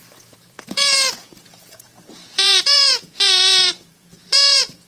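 Rubber squeaky dog toy squeezed, giving five short, loud squeaks that alternate between a lower and a higher note as it is squeezed and released.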